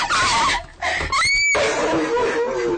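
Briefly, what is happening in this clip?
Loud, distorted screaming: a shrill voice wailing up and down in pitch, starting suddenly out of silence and going on in long cries with short breaks between them.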